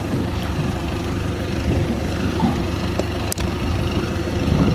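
Outboard engine of a Stabicraft 2050 aluminium boat running steadily, a low rumble with water and wind noise over it. A single sharp click comes about three and a half seconds in.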